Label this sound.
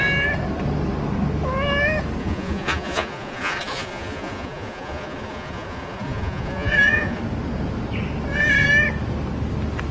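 cat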